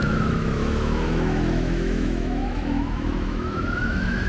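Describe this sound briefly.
Ambulance siren wailing, its pitch rising and falling slowly.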